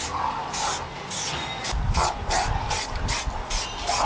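Aerosol spray paint can sprayed through a stencil in a quick series of short hissing bursts, about a dozen in four seconds.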